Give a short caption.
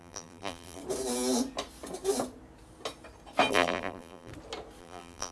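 Irregular metal clicks and knocks.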